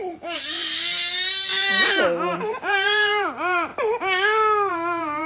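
Baby boy of about four and a half months crying hard: a run of wailing sobs, each rising and falling in pitch with short catches of breath between, starting a moment in.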